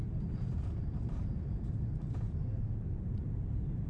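Steady low cabin rumble of an Airbus A330-300 on final approach, heard from inside the cabin: engine and airflow noise.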